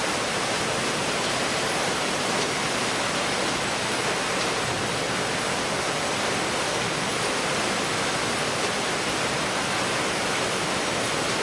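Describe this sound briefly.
Fish-processing line's conveyors and machinery running: a steady, even rush of machine noise with a faint constant high whine.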